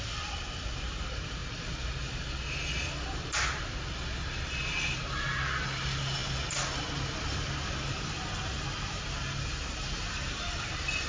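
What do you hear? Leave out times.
Steady low rumble of vehicle traffic.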